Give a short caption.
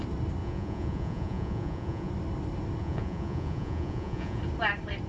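Steady low rumble in the cabin of a Boeing 737-800 on the ground, an even engine and air-system noise with no change in pitch or level.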